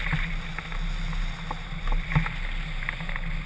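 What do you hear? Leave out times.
Airflow rushing over a hang glider in flight, heard as steady wind noise on a camera mounted to the glider.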